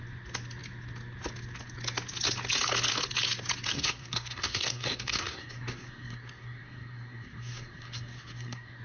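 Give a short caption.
Foil wrapper of a Pokémon VSTAR Universe booster pack being torn open and crinkled by hand: scattered crackles.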